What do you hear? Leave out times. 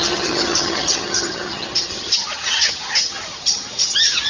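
Forest birds chirping and calling: a steady run of short, high chirps.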